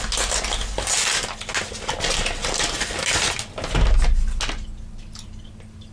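Packaging being crinkled and torn by hand as a well-wrapped small package is opened, in irregular rustles with a dull thump about three and a half seconds in. A cat meows briefly near the end.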